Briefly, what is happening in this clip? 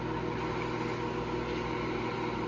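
Microwave oven running, a steady electrical hum with its fan, heating food in an aluminum tray with no crackle of arcing from the metal.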